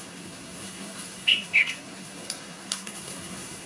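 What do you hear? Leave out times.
House crows cawing and hens clucking now and then as they feed on scattered grain.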